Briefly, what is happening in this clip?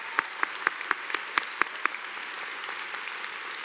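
Audience applauding.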